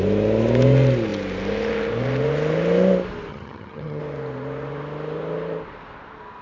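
BMW 340i's B58 turbocharged 3.0-litre inline-six accelerating away, revs climbing and dropping at two upshifts, then holding steadier as the car pulls into the distance and fades out.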